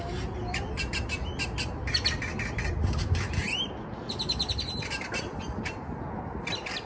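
Songbirds chirping in quick runs of short notes, with a few rising whistled glides, over a low wind rumble on the microphone.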